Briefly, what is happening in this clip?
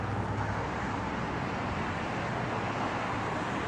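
Steady rushing road-traffic noise.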